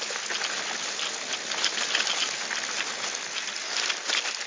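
Loaded mountain bike rolling fast over a dirt and gravel trail: steady tyre noise with many small clicks and rattles from the bike and its bags over the bumps, easing off near the end.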